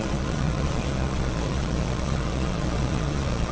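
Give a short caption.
Gleaner F2 combine running, heard from inside its cab: a steady low engine and machinery drone.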